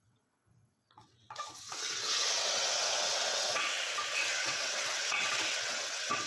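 Marinated mutton and onions hitting hot mustard oil in a pressure cooker, setting off a loud, steady sizzle about one and a half seconds in that slowly eases, with a few knocks of a spatula stirring it near the end.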